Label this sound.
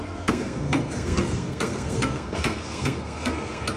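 footsteps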